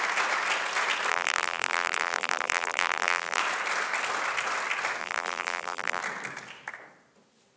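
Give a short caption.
Audience applauding.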